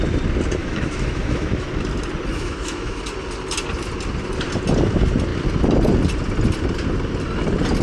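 Diesel engines of a JCB backhoe loader and farm tractors running, with scattered metallic clanks; the sound swells loudest about four and a half to five and a half seconds in.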